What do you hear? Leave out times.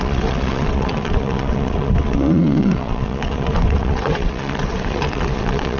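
Riding a road bicycle on a concrete path: steady wind noise on the microphone and tyre rumble, with a few light knocks.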